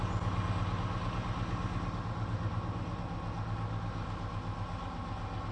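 Diesel engine of a Class 70 freight locomotive (GE PowerHaul V16) running at a steady low note, fading slightly as the locomotive draws away.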